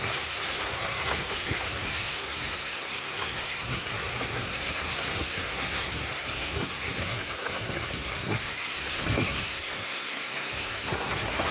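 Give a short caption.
Steady rushing of wind and rough surf off a choppy sea, with a couple of brief louder gusts.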